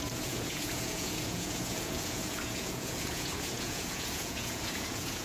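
Heavy rain falling steadily on wet tiled paving.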